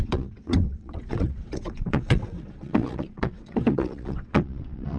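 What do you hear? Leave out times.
A small boat being winched onto its trailer: irregular clanks and knocks from the hand winch and the hull on the trailer, over a steady low hum.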